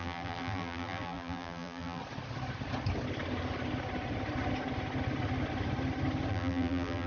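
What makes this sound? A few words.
vehicle engine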